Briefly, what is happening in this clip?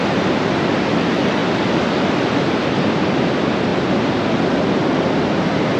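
Steady, even hiss of breaking surf and wind on the shore, with no let-up.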